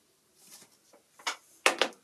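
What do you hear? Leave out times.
Buttons of a Glorious Model I2 Wireless gaming mouse being clicked in quick runs, one button after another, with short pauses between runs.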